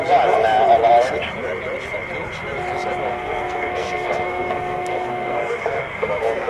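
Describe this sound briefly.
Indistinct talking over a steady high-pitched whine.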